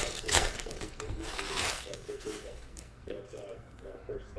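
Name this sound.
card pack wrapper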